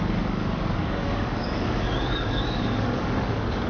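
Concrete mixer truck's diesel engine running right alongside, a loud, steady low rumble mixed with street traffic noise. A faint high wavering squeal comes in about two seconds in.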